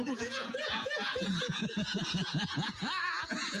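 A man chuckling: a long run of short laugh pulses, about five a second.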